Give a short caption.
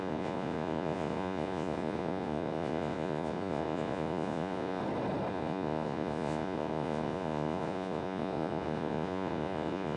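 Steady cabin noise of an Embraer 170 climbing out: the roar of its wing-mounted GE CF34 turbofans and rushing air, heard from inside the cabin at the window seat over the wing. The level is even throughout, with faint steady whining tones above the roar.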